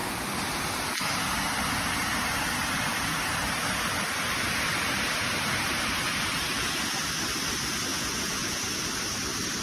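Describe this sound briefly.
Steady rush of water from a rainforest creek cascade, an even hiss with no breaks.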